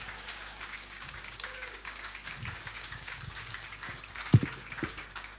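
Audience applauding, a dense patter of many hands clapping, with one low thump a little over two thirds of the way through.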